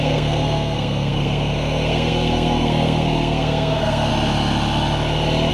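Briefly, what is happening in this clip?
ATV engine running while the quad rides along, a steady drone whose pitch rises and falls slightly with the throttle.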